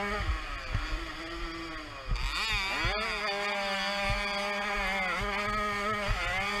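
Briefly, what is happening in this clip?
Small Jawa 50 Pionýr two-stroke motorcycle engine revving hard under racing load, climbing in pitch, holding.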